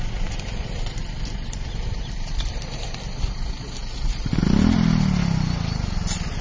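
A vehicle engine runs with a low, steady rumble. About four and a half seconds in, a louder drone starts suddenly and falls in pitch over a second or so.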